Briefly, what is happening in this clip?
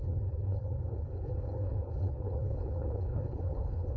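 Steady, loud low rumble of wind and road noise while on the move.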